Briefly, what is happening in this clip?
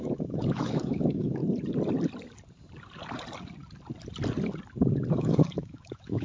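Shallow seawater splashing and sloshing in irregular bursts.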